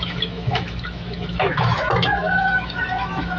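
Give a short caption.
Water dripping and splashing in a stainless steel sink, with small clinks and knocks of a metal basin, as raw fish is washed by hand.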